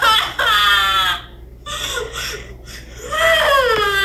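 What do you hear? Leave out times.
A high-pitched voice crying and sobbing in three bouts, its pitch sliding up and down, with short quiet breaks between them.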